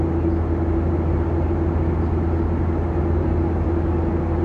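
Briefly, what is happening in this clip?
Steady cabin noise of a Boeing 737-800 in flight, heard from a window seat: the drone of its CFM56-7B turbofan engines and rushing airflow, with a low hum and a steady tone.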